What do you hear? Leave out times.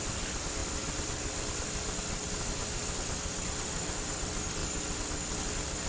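Steady hiss with a faint low hum: the background noise of an old videotape recording, with no speech.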